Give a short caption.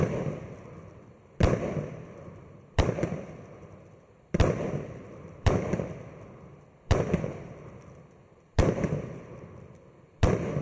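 MAXSEM MC116 'Scintillant' 1-inch-calibre, 64-shot fireworks cake firing.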